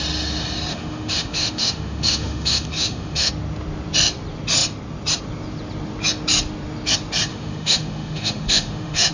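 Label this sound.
scraping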